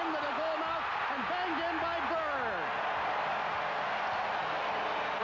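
Hockey arena crowd noise from a TV game broadcast, a dense steady din, with a man's voice over it in roughly the first half and again near the end.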